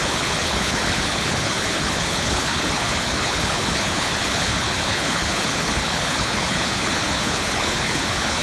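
Large waterfall, a steady, dense rush of falling water heard close to the falls. Near the end it cuts off abruptly to a quieter rush of water.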